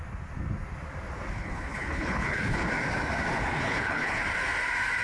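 Class 321 electric multiple unit running past close by. A rushing of wheels on rail and moving air builds from about two seconds in, with a steady high whine over it.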